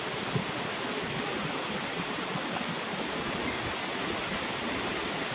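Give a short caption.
A partly frozen waterfall, its water still falling through the ice and splashing below, makes a steady, even rushing.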